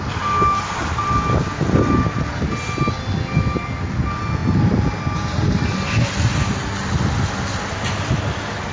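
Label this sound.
reversing alarm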